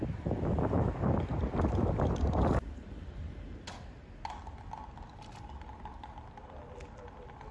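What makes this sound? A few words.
wind noise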